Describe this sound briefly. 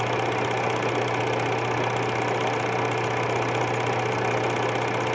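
Super 8 film projector running steadily, its mechanism giving a constant low hum under an even mechanical whirr.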